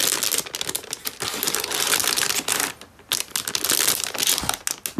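Clear plastic bags crinkling as plastic model-kit runners sealed inside them are handled and turned over. The rustling comes in irregular bursts, with a short pause about three seconds in.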